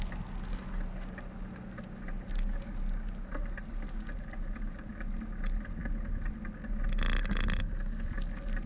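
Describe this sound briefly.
Wind buffeting the microphone of a camera riding on a moving bicycle, with a steady deep rumble of road noise and traffic.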